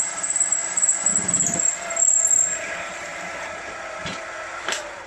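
Milling machine running with a drill in its spindle, boring through a metal part. A high whine stops about halfway through, two sharp clicks follow, and the running noise falls away just before the end.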